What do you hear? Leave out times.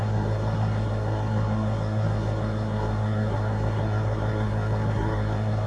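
Sub-compact tractor's engine running steadily.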